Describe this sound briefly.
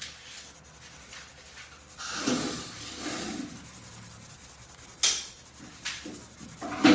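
Colored pencil scratching on paper as a hand shades in with back-and-forth strokes.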